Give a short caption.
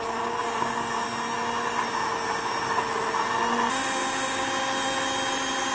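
Electric mixer grinder running steadily, grinding coriander, mint, ginger, garlic and green chillies with a little water into a wet paste.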